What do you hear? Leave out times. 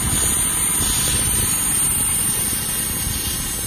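Turbine-powered RC scale Lama helicopter flying and coming down to land, its rotor noise buffeted by gusty wind on the microphone.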